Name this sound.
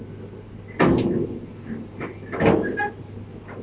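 knock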